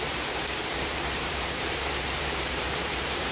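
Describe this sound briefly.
Steady rain falling, an even hiss with a low rumble beneath it.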